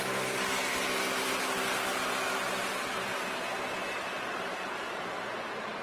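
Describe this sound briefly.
Street traffic noise.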